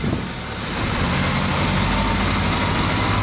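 Motorway driving noise from inside a moving vehicle: a steady low engine drone with tyre and wind noise, growing louder about half a second in.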